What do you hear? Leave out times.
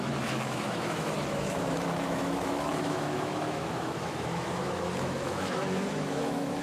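Race cars running laps on a short oval.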